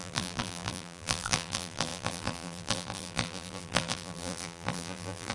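Chalk writing on a blackboard: faint, irregular taps and short scratches as words are chalked up.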